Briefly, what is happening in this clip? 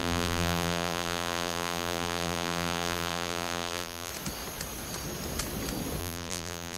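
Tropical rain falling steadily on forest foliage.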